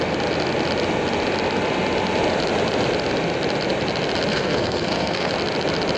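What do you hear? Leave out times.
Buell 1125R's V-twin engine running under wind rush while riding through curves.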